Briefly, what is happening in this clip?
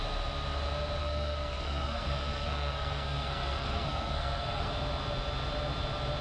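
Syma X8HG quadcopter's brushed motors and propellers running in flight, a steady whine of several tones whose pitch wavers slightly as the throttle changes.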